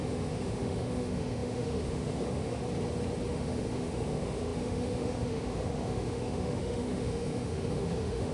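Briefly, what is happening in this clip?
Heavy harvest machinery running steadily at constant speed: a diesel engine drone with a steady hum that does not change.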